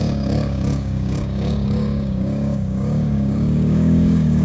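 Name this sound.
ATV engine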